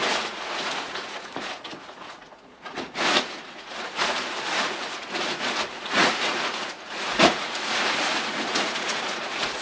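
Thin nylon fabric of an airblown inflatable rustling and crinkling in irregular bursts as it is handled and climbed on, with a short lull about two seconds in.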